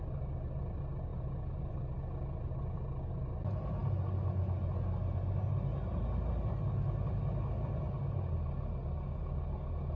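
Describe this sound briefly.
Bus engine and running gear heard from inside the passenger saloon while the bus moves along.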